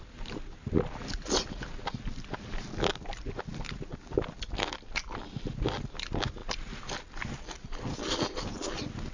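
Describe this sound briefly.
A person chewing and biting food close to the microphone: a continuous, irregular run of crunches, clicks and wet mouth sounds.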